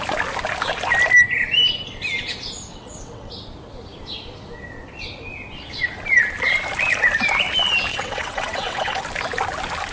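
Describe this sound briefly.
Rural nature ambience: a steady trickle of running water with birds chirping and frogs croaking in quick repeated pulses.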